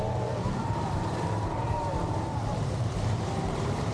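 Demolition derby cars' engines running and revving together in the arena: a loud, continuous low rumble with engine notes rising and falling in pitch.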